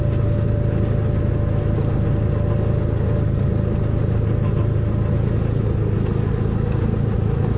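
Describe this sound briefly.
Snowplow vehicle's engine running steadily under a constant low hum.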